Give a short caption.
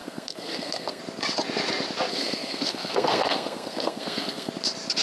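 Handling noise on a riflescope's built-in microphone as the rifle is moved.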